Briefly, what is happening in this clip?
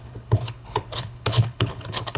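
A screwdriver tip scraping and picking packed dust out of the blades of a wood stove blower's squirrel-cage fan wheel.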